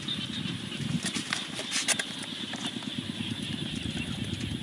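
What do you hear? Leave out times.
Open wood fire crackling.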